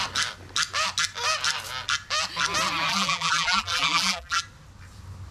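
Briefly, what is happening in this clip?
Domestic geese honking over and over, with ducks among them, and many short crackles as the birds move through dry leaf litter.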